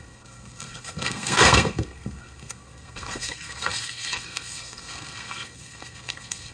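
Small parts and tools handled on a workbench: a short rattle that builds to one sharp knock about one and a half seconds in, then scattered light clicks and rustling.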